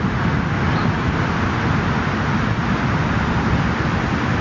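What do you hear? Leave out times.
Steady road traffic noise, with wind buffeting the microphone as an uneven low rumble.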